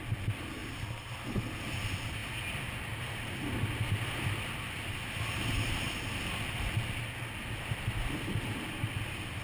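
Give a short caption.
Snowboard sliding down groomed corduroy snow: a steady rushing hiss of the board on the snow mixed with wind on a helmet-mounted microphone, growing louder as speed builds, with a few sharp knocks along the way.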